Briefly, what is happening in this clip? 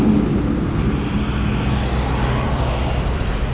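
Road traffic: a motor vehicle passing close by.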